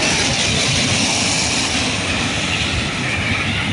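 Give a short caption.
A road vehicle going past on a wet road.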